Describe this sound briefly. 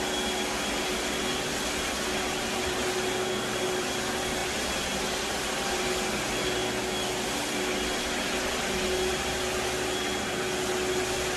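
Compact walk-behind floor scrubber-dryer running over a hardwood floor.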